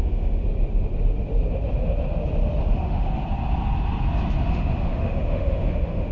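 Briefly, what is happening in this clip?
Steady low rumbling background noise with a faint high hum, with no distinct events.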